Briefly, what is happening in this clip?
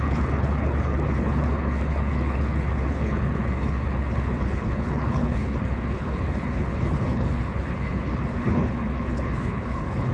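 Car cabin noise at highway speed: a steady low rumble of tyres and engine.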